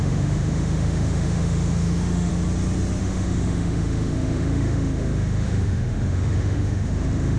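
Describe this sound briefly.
Kawasaki Brute Force 750 ATV's V-twin engine running steadily at part throttle, its pitch rising and falling a little as the throttle is worked.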